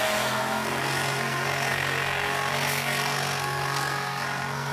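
Pickup truck's engine running hard at steady high revs under full load as it drags a weight-transfer pulling sled down the track.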